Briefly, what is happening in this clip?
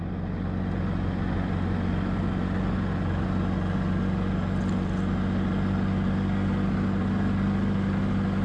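A 9.9 hp Yamaha Enduro outboard motor running steadily at cruising speed, a constant low hum with water rushing past the hull.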